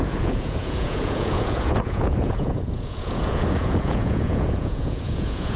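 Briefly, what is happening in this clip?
Wind buffeting the microphone over surf breaking on the rocks: a loud, steady rush of noise.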